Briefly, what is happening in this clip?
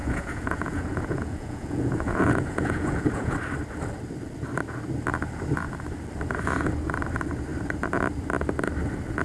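Honda Crosstourer VFR1200X motorcycle cruising at steady road speed, heard from the bike itself: a constant low engine and road rumble overlaid with crackling wind buffeting on the microphone.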